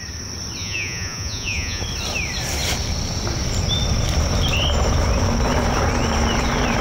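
Woodland ambience fading in: an insect's steady high-pitched trill runs throughout, a bird gives a quick series of down-slurred whistles in the first few seconds, and a low rumble grows steadily louder.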